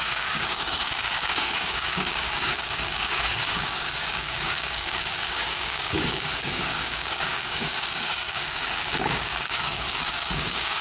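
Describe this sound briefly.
Tuscan sausage and sliced vegetables sizzling as they fry in a pot, stirred with a silicone spatula that knocks faintly against the pot now and then.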